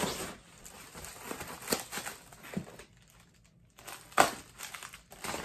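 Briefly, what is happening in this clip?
Packing material being crinkled and pulled away from an exhaust part during unpacking: irregular rustling with several sharper crackles.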